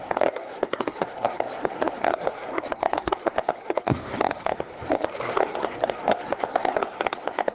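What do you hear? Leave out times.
Aerial fireworks going off.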